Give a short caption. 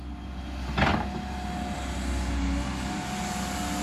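Hyundai 140 tracked excavator's diesel engine running steadily under load while it digs, with the hydraulics whining as the boom and bucket work.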